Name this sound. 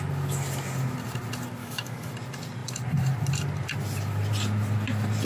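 electrical switch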